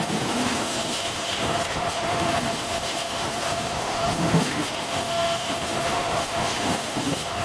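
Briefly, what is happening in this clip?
Vacuum cleaner running steadily with a constant whine, its nozzle crackling and rattling as it sucks up confetti and paper bits from a shaggy rug and carpet.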